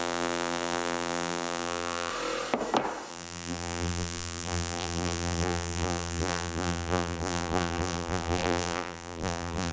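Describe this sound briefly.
Bench grinder running steadily while a knife blade is worked against its wheel.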